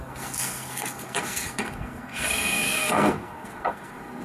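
Metal rose trellis being handled and set against a wooden fence: light clicks and taps, then a scrape lasting just under a second that ends in a loud knock about three seconds in.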